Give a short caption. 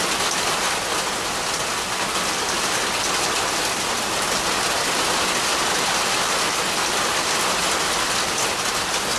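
Steady rain falling on leafy trees and undergrowth: an even hiss of rain with many individual drops ticking through it.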